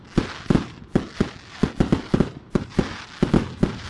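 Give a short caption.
Aerial fireworks bursting in quick succession.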